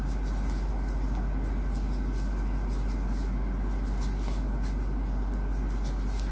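Steady low hum of room tone, with faint scattered ticks and rustles of a crochet hook drawing yarn through loops to form a puff stitch.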